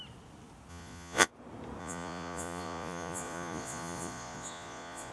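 A golf club striking the ball off the turf in a full swing: one sharp crack about a second in. Afterwards a bird chirps in short, high notes about twice a second.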